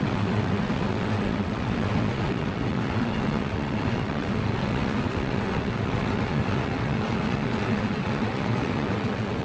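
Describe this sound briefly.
A long freight train of empty open wagons rolling past close by: a steady noise of steel wheels running on the rails, with no pause.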